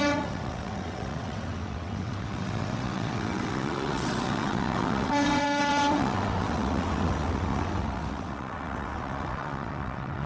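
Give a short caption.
Roadside traffic.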